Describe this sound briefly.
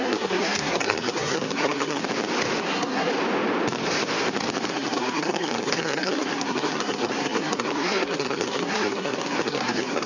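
Fireworks display.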